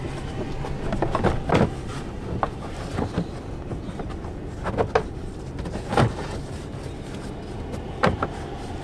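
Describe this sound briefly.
Plastic wheel-arch liner being pushed and knocked back into place by hand behind a front brake caliper: scattered sharp plastic clicks and knocks.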